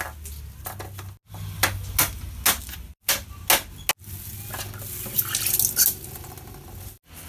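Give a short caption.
Kitchen knife chopping on a plastic cutting board.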